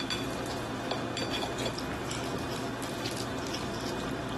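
Fingers tearing meat off a whole fried chicken: faint crackles of the crisp crust and soft, wet squishing of the juicy meat, with scattered small ticks.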